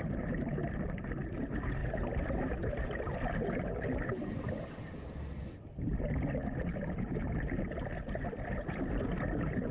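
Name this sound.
scuba bubbles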